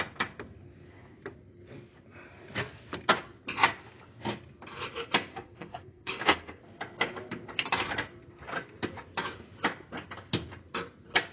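Hand wrench working the steel bolts of an engine mounting bracket: irregular metallic clicks, clinks and knocks, several a second, some sharper than others.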